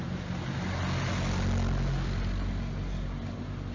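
A motor vehicle passing close by on the road: its engine drone and road noise swell to a peak about two seconds in and then fade.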